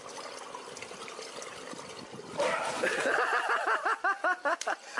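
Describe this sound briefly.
Swimming-pool water sloshing.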